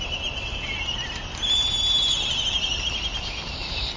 United States Minor Outlying Islands - Laysan albatross dancing ...
Laysan albatross ... Sand Island ... Midway Atoll ... birds giving it the full display ... sky moos ... whistles ... whinnies ... preens ... flicks ... yaps ... snaps ... clappering ... open lavalier mics ... not yet light so calls from bonin petrels ... warm with a slight breeze ...
13 March, ~03:00